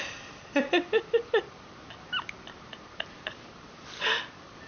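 Six-month-old baby fussing while being spoon-fed banana puree: a breathy outburst, then a run of five quick short whimpering cries, followed by a few faint mouth clicks and a breath. She dislikes the puree.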